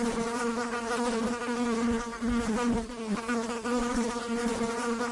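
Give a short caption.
Fly buzzing in flight: a steady, slightly wavering drone.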